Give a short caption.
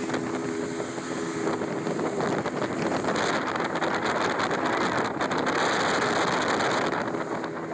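Motorboat running at speed: a steady engine drone under a loud rush of wind and water spray, the rush swelling at times.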